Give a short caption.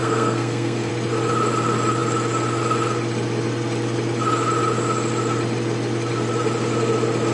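Atlas 618 bench metal lathe running steadily with a constant motor hum while a ball-turning attachment cuts a rounded knob, with a higher whine from the cut that comes and goes.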